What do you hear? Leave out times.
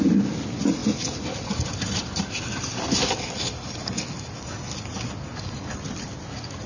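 Gloved hands handling and routing an electrical wiring harness: scattered rustling, scraping and light clicks of wire and plastic.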